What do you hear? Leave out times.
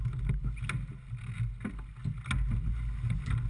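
Wind buffeting the microphone in uneven gusts, with the rush of water past a J/24 sailboat's hull and a few short knocks.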